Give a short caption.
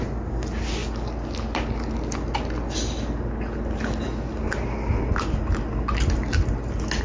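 A Shiba Inu chewing a large bone-shaped chew treat with its side teeth: irregular crunches and clicks of teeth coming in clusters.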